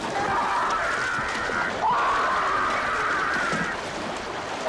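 A man screaming in pain as a shark bites into him: two long drawn-out cries, each rising sharply at the start and then slowly sagging.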